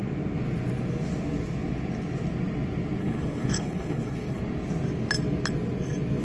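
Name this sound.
specimen jar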